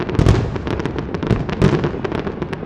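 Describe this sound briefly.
Aerial fireworks display.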